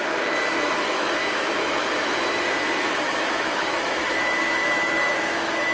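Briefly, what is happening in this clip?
Robot vacuum cleaners running.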